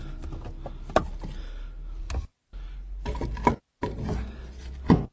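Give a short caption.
Split firewood pieces knocking against one another as they are set by hand onto a stack in a pickup truck bed.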